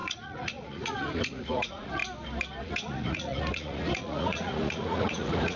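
Steady rhythmic knocks, about two and a half a second, with voices underneath.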